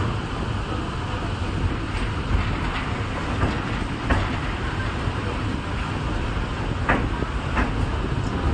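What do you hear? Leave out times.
Passenger train moving slowly across a river bridge, heard from inside the carriage at an open window: a steady low rumble with scattered sharp clicks and knocks.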